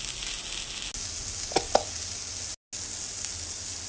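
Red snapper fillets shallow-frying in hot oil on a flat pan: a steady, high hissing sizzle, with two short clicks a little under two seconds in.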